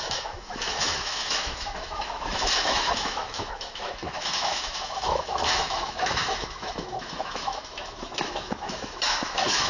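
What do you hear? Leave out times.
A welded-wire cage trap holding a feral hog being dragged over grass and dirt: irregular scraping and rattling of the metal panels in uneven bursts.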